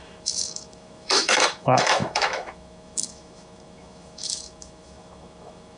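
Small wooden meeple tokens clattering together in a hand: a quick cluster of sharp clicks, then a few faint rustles as they settle.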